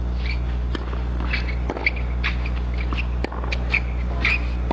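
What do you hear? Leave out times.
A steady low hum with evenly spaced overtones runs throughout, unchanging in level.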